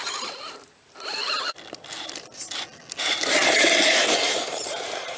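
Radio-controlled scale crawler trucks running over dirt and rock, with electric motor and gear whine and tyres scraping; loudest about three and a half seconds in as one truck drives right over the microphone.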